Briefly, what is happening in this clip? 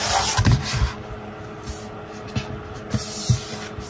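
Hands handling a photobook album and photocards on a table: scattered light taps and clicks of cards and card-stock pages.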